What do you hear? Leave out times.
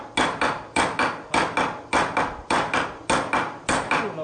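Hammering.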